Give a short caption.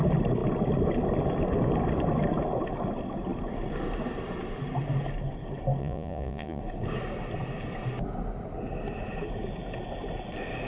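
Underwater ambience recorded on a diving camera: a steady, muffled rushing and gurgling of water that swells and eases irregularly.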